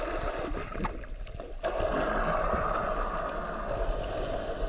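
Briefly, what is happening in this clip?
Scuba diver's exhaled bubbles rushing and gurgling up past an underwater camera.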